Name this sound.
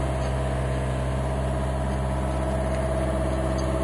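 backhoe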